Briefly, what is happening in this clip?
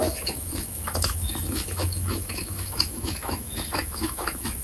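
Close-miked chewing: a person eating sticky rice and pounded mackerel chili dip by hand, with irregular small wet smacks and clicks of the mouth, over a faint steady low hum.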